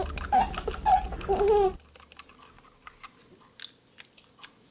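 A baby's giggling and babbling voice, cut off suddenly about two seconds in. After it come faint, scattered sticky clicks of slime being pressed into a small plastic pumpkin bucket.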